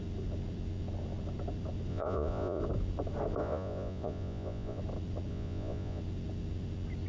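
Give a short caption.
Scattered clicks, rubs and small knocks from a spinning rod and reel being worked from a plastic fishing kayak, over a steady low hum.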